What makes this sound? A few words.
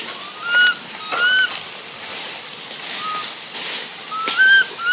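baby monkey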